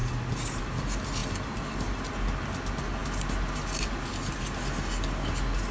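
Light scattered plastic clicks and taps as hands handle and fit parts to a Tamiya Mini 4WD AR plastic chassis, over a steady low hum.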